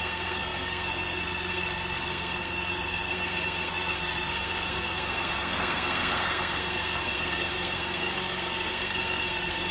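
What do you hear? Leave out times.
BMW K1600B's inline-six engine idling steadily.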